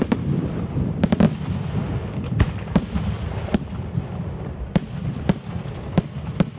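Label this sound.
fireworks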